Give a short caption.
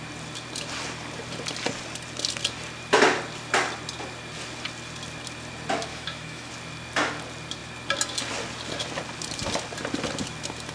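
Kitchen clatter: utensils and dishes knocking and clinking at irregular intervals, over a steady background hum.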